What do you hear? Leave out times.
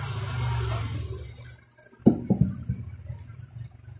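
Spicy instant noodles being slurped.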